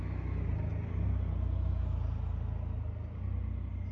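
An engine running with a low, steady rumble, a little louder about a second in.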